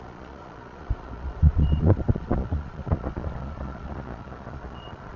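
Arctic Air Tower 2.0 evaporative air cooler's fan running steadily, its airflow buffeting the microphone in uneven gusts from about one and a half seconds in. An infrared thermometer gives two short beeps, about three seconds apart.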